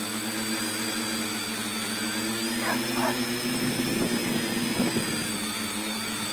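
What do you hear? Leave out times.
Tricopter's three electric motors and propellers running in flight, heard close up from a phone mounted on the frame: a steady multi-tone hum whose pitch wavers slightly with throttle.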